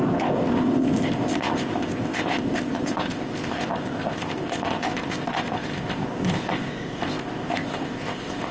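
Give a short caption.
Hand tools clicking and clinking against metal as the thermostat housing bolts are fitted on a 4.8 L Vortec V8, in irregular sharp ticks with quicker runs of clicks now and then.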